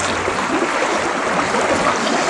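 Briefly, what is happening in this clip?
Small river flowing: a steady rush of running water, with a low rumble that comes and goes.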